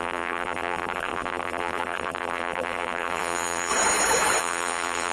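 Steady rushing noise, like flowing water, with faint high thin tones coming in about halfway through.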